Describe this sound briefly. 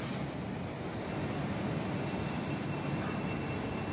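YOCO MTM-108E sheet-fed machine running steadily: a loud, even machine noise with a high hiss.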